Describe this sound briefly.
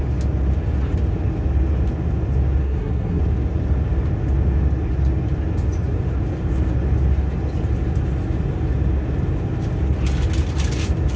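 Diesel engines of a Class 180 Adelante multiple unit running.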